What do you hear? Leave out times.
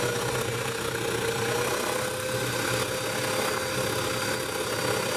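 Electric hand mixer running steadily, its twin beaters whisking an egg white into froth in a stainless steel bowl.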